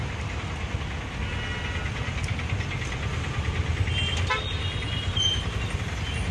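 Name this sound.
traffic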